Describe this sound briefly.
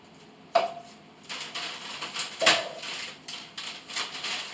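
Cups and containers being handled at a kitchen counter.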